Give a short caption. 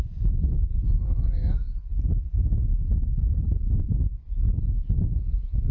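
Strong, gusty wind buffeting the microphone: a loud, continuous low rumble.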